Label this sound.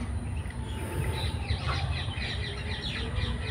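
birds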